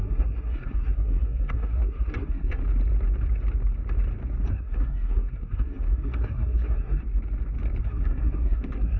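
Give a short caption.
Polaris RZR side-by-side driving over a rough dirt track: a steady, loud low rumble of engine and motion, with scattered clicks and rattles from the bumpy ride.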